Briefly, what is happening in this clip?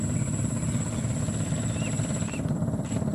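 Steady low wind rumble buffeting the microphone in an open field, with a faint thin high tone over it and a few faint clicks.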